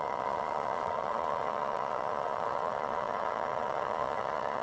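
Steady diesel engine sound from the sound system of an HO scale model FA-type diesel locomotive as it runs slowly along the track.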